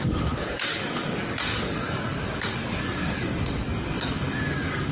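Ball tip of a mobility cane tapping on the concrete platform about once a second, sharp clicks at an uneven walking pace.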